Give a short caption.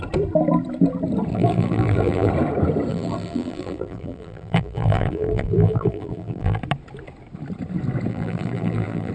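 Scuba breathing heard underwater through a regulator.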